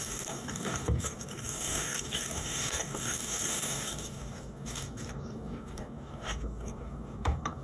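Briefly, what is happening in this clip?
Clear plastic shrink wrap crinkling and crackling, with sharp snaps, as it is peeled off a boxed CD album.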